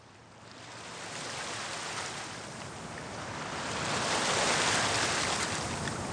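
Water-and-wind ambience: a rushing noise like surf that fades in and swells, loudest about two-thirds of the way through.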